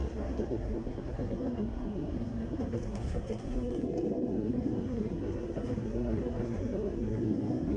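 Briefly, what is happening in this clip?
Konstal 105Na tram running along the track, heard inside the driver's cab: a steady rumble of wheels on rail with a low motor hum.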